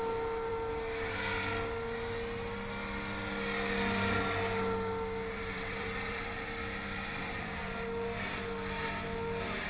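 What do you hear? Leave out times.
Align T-Rex 500 electric RC helicopter flying fast forward passes: a steady whine from the motor and rotor head.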